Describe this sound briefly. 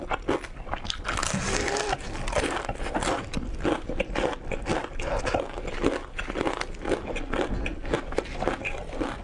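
Close-miked biting and chewing of crispy fried chicken, the battered coating crackling in quick, dense crunches.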